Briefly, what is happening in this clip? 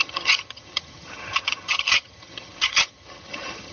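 A shot timer beeps, and a Kimber Custom II 1911 pistol in .45 ACP is fired in quick pairs and strings of shots.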